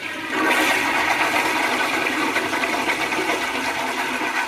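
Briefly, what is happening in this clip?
Flushometer-valve flush of a 1980s American Standard Instanto toilet.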